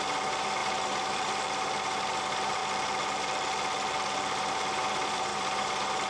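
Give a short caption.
Steady, rapid mechanical clatter with a constant whine, unchanged through the whole stretch: the running sound of a film projector.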